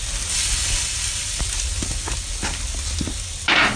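Ground-bison burger patties sizzling on a charcoal cooker's grate over hot coals: a steady hiss with a few scattered pops. Near the end comes one short, louder burst of noise.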